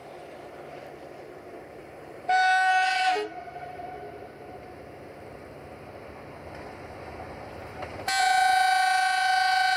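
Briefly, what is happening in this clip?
CFR Class 65 diesel-electric locomotive approaching, its engine rumble slowly growing louder.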